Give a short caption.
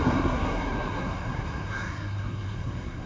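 Crow cawing: two runs of short, harsh caws, each caw dropping in pitch.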